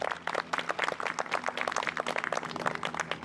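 A small group of people applauding, dense hand claps that thin out near the end.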